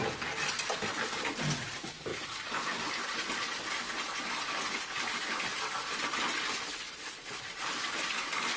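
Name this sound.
water flow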